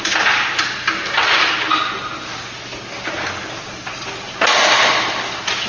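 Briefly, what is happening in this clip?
Sparse, quiet extended-technique sounds from a prepared grand piano played inside on its strings, with the cello.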